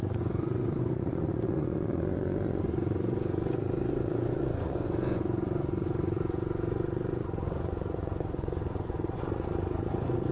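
Motorcycle with an aftermarket exhaust running steadily while being ridden; the engine note holds a fairly constant pitch throughout.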